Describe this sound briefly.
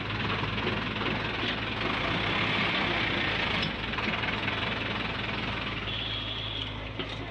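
Diesel engines of a farm tractor and a Hyundai excavator running steadily while the excavator loads soil into the tractor's trolley, with scattered knocks and clatter and a few louder stretches.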